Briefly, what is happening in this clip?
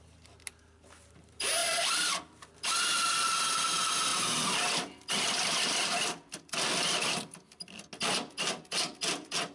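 Cordless drill running in trigger bursts.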